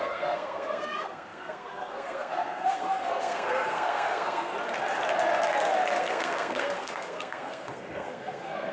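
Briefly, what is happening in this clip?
Football stadium crowd: many supporters' voices shouting and chanting at once, fairly quiet and steady.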